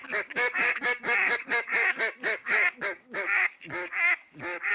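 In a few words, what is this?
duck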